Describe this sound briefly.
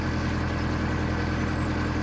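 Narrowboat's diesel engine running steadily while cruising, a low even drone.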